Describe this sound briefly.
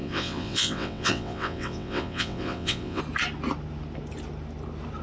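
Close-up eating sounds: chewing and mouth clicks, with wooden chopsticks and a wooden spoon tapping and scraping a ceramic plate.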